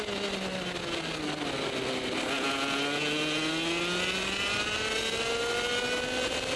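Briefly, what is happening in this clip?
Two-stroke 125cc TAG kart engine at race speed, its pitch climbing along the straights and dropping into the corners over and over.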